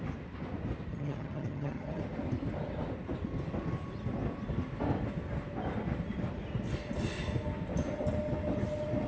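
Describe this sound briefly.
Coaches of a local passenger train rolling past close by, a steady rumble with the wheels clattering over the rail joints.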